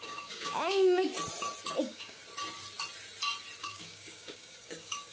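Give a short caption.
A spoon stirring and clinking against a steel cooking pot on a gas stove, with food sizzling in the pot.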